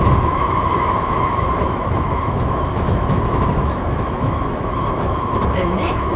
Underground on a Victoria Line tube train, London, UK - Schreech and speed; tube from KingsX to Highbury
Sitting on the tube and contemplating the sounds. This is one of the most noisy stretches in London.
8 February 2018